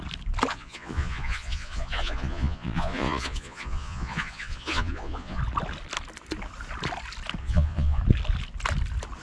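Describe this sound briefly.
Kayak paddle strokes dipping into calm water, with splashes and drips from the blades.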